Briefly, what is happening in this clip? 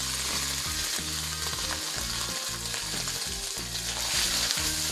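Beef strips searing in hot oil in a very hot wok: a loud, steady sizzle.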